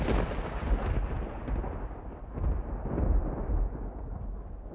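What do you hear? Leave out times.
A long roll of thunder.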